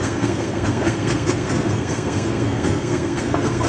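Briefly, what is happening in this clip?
Steady low rumbling background noise, with faint soft scratching and tapping of a small paintbrush working oil paint on a canvas.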